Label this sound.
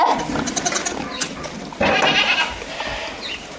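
goat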